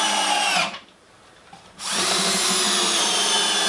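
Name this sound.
cordless drill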